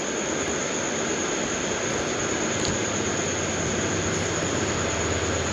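Steady room background noise: an even hiss with a low hum and a faint, thin high whine, with no distinct strokes or knocks.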